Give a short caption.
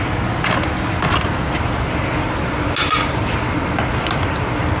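Metal kitchen tongs clicking and tapping against a plastic takeout tray as pieces of steak are picked up and moved.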